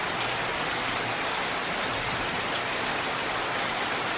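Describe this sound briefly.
Steady rain falling on roofs, with water running off a roof edge and scattered sharp drips and splashes.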